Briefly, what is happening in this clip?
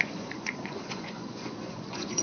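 A cat eating from a shallow dish: a run of small clicks of chewing and licking.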